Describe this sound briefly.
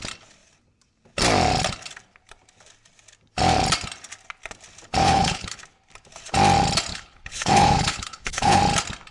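Stihl FS45C string trimmer's small two-stroke engine being pull-started: about nine short pulls, each firing briefly.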